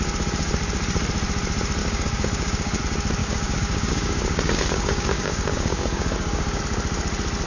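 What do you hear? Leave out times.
Trials motorcycle engines running at low revs, the throttle opening and closing at intervals so the engine note rises and falls.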